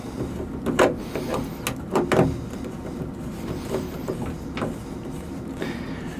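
Black plastic tub drain-and-overflow pipe fittings being handled and hand-tightened: a few quiet clicks and knocks of plastic, most of them between about a half and two seconds in.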